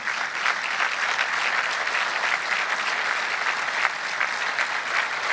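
Large crowd applauding, a steady wash of many hands clapping at an even level.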